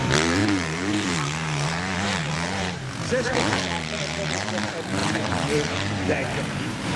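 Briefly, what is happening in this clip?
MX1 motocross bike engines revving hard, their pitch rising and falling over and over as the throttle is opened and closed through corners and bumps.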